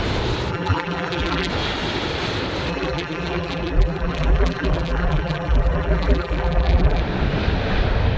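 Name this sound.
turboprop aircraft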